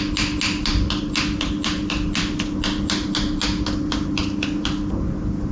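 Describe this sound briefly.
A small glass spice grinder being twisted over a bowl.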